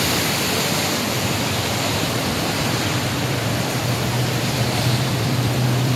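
Rushing of a flood-swollen river running high and fast after heavy rain, a steady roar of water. A low steady hum comes in about halfway through and grows.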